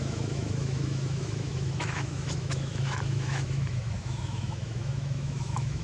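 A steady low engine drone, like a motor vehicle running at idle. About two seconds in comes a quick cluster of four or five short, sharp high sounds, and one more follows later.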